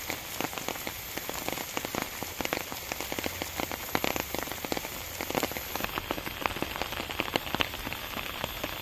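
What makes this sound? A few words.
rain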